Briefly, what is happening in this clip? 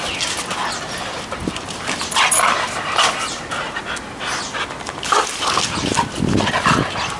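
Two dogs, a Siberian husky and a brown short-haired dog, play-fighting: heavy panting mixed with irregular scuffles of paws and bodies on concrete.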